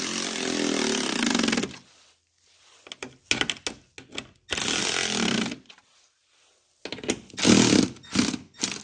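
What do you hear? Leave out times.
Milwaukee cordless electric ratchet running in bursts as it tightens bolts.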